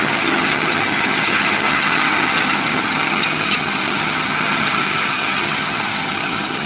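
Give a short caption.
Massey Ferguson 7618 tractor's six-cylinder diesel engine running under load as it pulls a McHale F5500 round baler through hay, with the baler clattering and clicking.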